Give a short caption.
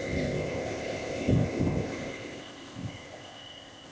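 Dump truck.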